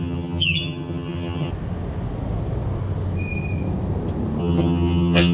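Steady wind and road rumble from riding a bicycle in street traffic, with a motor vehicle's engine hum growing louder from about four and a half seconds in as it comes up alongside. A short falling squeak comes about a second in, and two sharp clicks near the end.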